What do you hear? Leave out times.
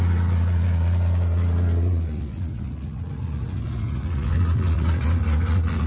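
Cold start of a 2001 Chevy Silverado's engine breathing through long-tube headers and a 3-inch straight-pipe exhaust: a brief crank.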